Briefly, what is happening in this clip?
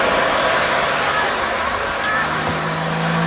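Porsche 911 GT cars' flat-six engines driving past one after another under power, the engine note rising and falling with the revs and gear changes.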